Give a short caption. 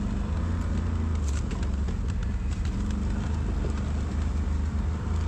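ATV engine running at steady revs.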